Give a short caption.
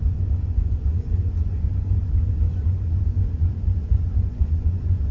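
Steady deep rumble heard inside the cabin of an Airbus A380-800 rolling down the runway for take-off: engine noise and runway roar.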